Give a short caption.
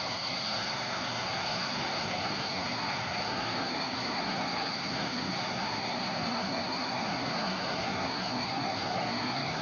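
Propeller aircraft engines running steadily and loudly at close range, a constant high turbine whine over the deep drone of the propellers.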